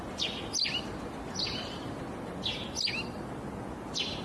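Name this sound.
bird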